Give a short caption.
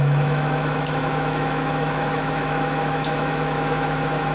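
Induction hob: two short beeps.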